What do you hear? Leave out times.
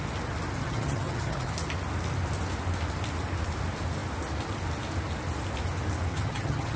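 Heavy rain falling steadily on a wet gravel lot and road. It makes an even hiss, with many scattered sharp drop impacts.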